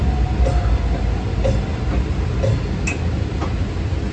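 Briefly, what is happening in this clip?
MBTA Type 9 light rail car rolling along a station platform, heard from the driver's cab.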